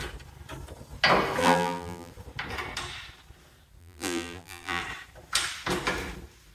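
Sheet-metal panel on a Cub Cadet garden tractor being slid and worked into place by hand: a series of about five short scraping, sliding sounds, the loudest about one and a half seconds in.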